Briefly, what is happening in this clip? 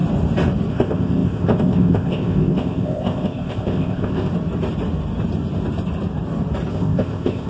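Freight train of double-stack intermodal well cars rolling past: a steady noise of steel wheels on rail, dotted with irregular clicks and knocks from the wheels and couplers.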